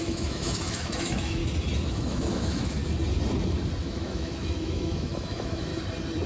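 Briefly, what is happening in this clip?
Freight train tank cars passing close by at speed: a steady rumble and clatter of steel wheels on the rails.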